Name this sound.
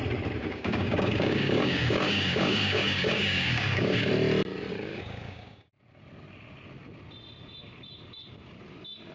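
motorcycle engine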